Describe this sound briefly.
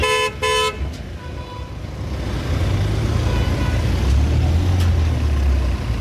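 Road traffic heard from the back of a moving truck: steady engine and road rumble.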